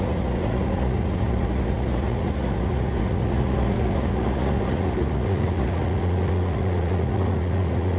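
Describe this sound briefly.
Jabiru light aircraft's engine and propeller running steadily at full takeoff power, heard from inside the cockpit, through the takeoff roll and into the climb.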